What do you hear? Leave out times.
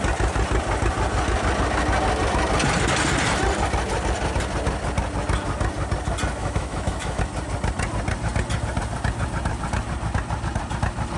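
John Deere A's two-cylinder engine running steadily under load, with its even pulsing exhaust beat, as it tows a hay rake.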